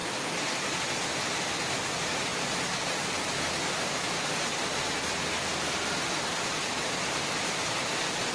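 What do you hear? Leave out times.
Heavy rain pouring down, a loud, steady, even hiss.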